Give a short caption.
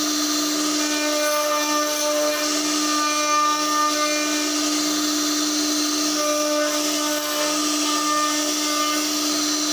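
CNC router spindle carving a relief pattern into a wooden door panel. It gives a steady high whine over a cutting hiss, and the higher tones come and go as the bit moves through the wood.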